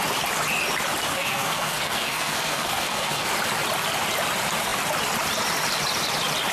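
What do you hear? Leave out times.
Water of a stream running steadily, with birds chirping on top in several spells of quick, high, falling notes.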